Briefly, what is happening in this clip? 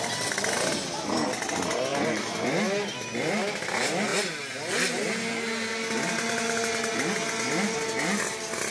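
Tuned two-stroke racing scooter engines being revved hard, over and over.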